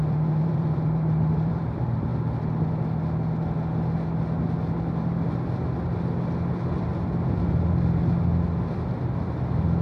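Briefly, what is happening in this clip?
2016 Corvette Stingray Z51's 6.2-litre LT1 V8 cruising in fourth gear at about 2,000 rpm: a steady low engine drone that shifts slightly and dips briefly a few times as the throttle eases and comes back on.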